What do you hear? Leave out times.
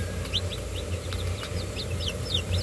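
Chicks peeping, a steady stream of short, high, falling cheeps.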